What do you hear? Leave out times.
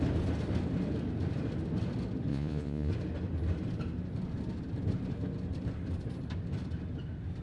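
Cable car running.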